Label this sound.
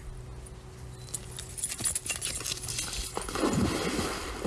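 water splash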